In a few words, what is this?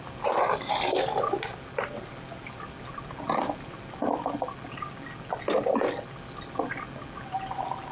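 dripping water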